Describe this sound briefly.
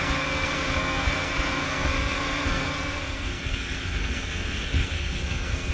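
Evinrude 200 outboard motor running at planing speed: a steady engine whine over wind buffeting the microphone and the rush of water from the wake.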